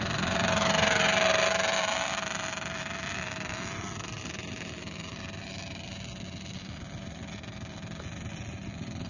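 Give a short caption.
Yamaha Banshee two-stroke twin-cylinder quads running on sand.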